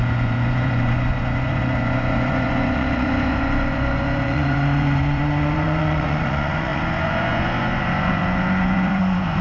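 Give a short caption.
Motorcycle engine running under way, heard from on board, its pitch rising and falling gently with the throttle through the bends, over a steady low rush of wind and road noise.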